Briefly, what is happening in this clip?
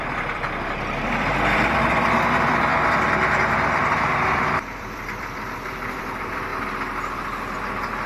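Caterpillar 14G motor grader working close by: its diesel engine running under load while the moldboard and tyres grind through crushed gravel.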